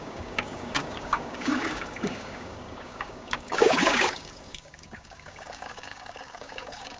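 Water splashing and trickling in small bursts as linden blossoms soaked in water are squeezed by hand to press their oil into the water, with a louder rush of water about three and a half seconds in; after that it is faint.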